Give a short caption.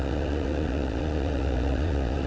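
A steady, loud low drone with a constant hum above it, unchanging throughout, like a motor or fan running.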